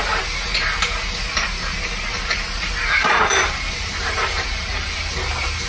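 Metal kitchenware being handled: light clinks, then two loud clanks close together about three seconds in.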